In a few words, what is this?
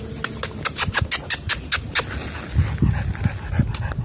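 puppy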